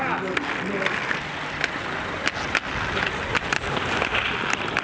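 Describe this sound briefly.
Inline skate wheels rolling on paving, with short clacks and knocks of the skates on a street ledge, and people's voices nearby.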